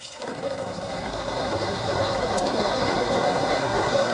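Small milling machine's spindle motor switched on after a couple of clicks, spinning up over about two seconds and then running steadily with the 10 mm end mill in the chuck.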